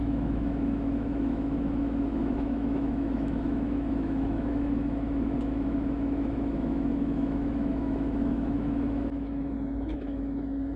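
Bobcat E42 mini excavator's diesel engine and hydraulics running steadily, heard from the operator's seat, with a strong steady drone. Near the end it eases off slightly.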